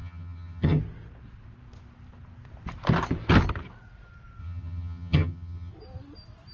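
A series of sharp knocks or thuds: one about a second in, a quick group of two or three near the middle, and one more a little past five seconds.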